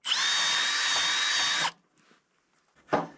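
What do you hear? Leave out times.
Cordless drill boring holes through wooden support boards.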